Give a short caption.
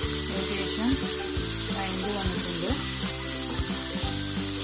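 Chopped onions, tomatoes and dried red chillies sizzling in oil in a nonstick frying pan, sautéed nearly soft. A wooden spatula stirs them, with scattered scrapes and taps against the pan.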